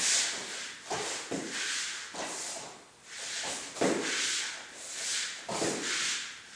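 A foam pool noodle swung back and forth, making repeated airy swishes, while bare feet thud and shuffle on foam floor mats as a person jumps and dodges.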